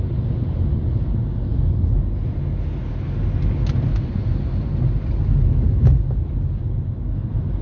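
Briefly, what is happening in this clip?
Steady low rumble of a car's engine and tyres heard from inside the cabin while driving on wet asphalt, with a few faint ticks.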